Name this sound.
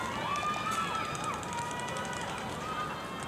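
shouting voices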